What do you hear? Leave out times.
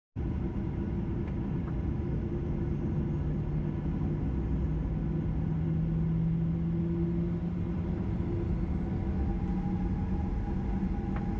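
Jet airliner's engines at taxi power, heard from inside the cabin as the aircraft taxis onto the runway: a steady rumble with a low hum and a higher whine that stay nearly level.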